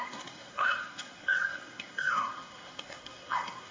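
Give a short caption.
Beagle puppy whimpering in its sleep: a string of short, high whimpers and squeaks, each sliding down in pitch, coming in clusters with short pauses between.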